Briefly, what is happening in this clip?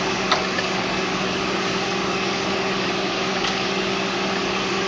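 Valtra Valmet 6800 tractor's diesel engine running at a steady speed while it powers the hydraulic log-loading crane, with a few short light knocks scattered through.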